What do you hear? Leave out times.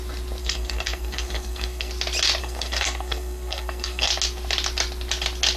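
Snack being eaten from a plastic wrapper close to the microphone.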